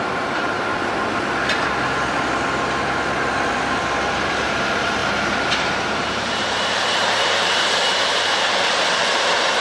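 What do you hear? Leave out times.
Jet airliner engines running: a steady roar with faint whining tones and two brief clicks.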